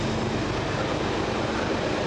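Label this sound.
freight train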